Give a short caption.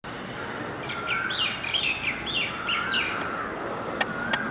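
Birds calling over a steady background hiss.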